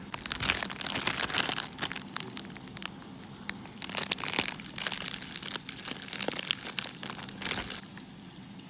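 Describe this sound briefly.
Clear plastic bread-bun wrappers crinkling in irregular spurts as they are handled and turned over.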